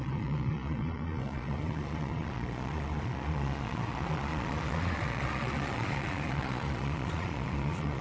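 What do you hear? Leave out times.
A car's engine and road noise heard from inside the cabin while driving slowly.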